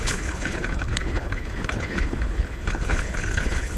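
Mountain bike riding fast down a rough dirt trail, recorded on the rider's point-of-view camera: wind buffets the microphone with a steady low rumble, and the bike rattles and clicks over the rough ground.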